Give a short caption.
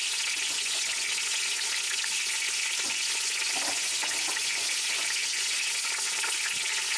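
Beef roast searing in hot oil in an Instant Pot on sauté mode: a steady sizzle.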